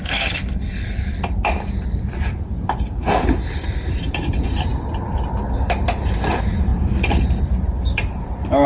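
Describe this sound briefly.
Spirit level being set on and moved over a freshly laid course of bricks. Short rubbing scrapes and a scatter of sharp taps and knocks, some in quick runs of two or three, as the bricks are checked and adjusted.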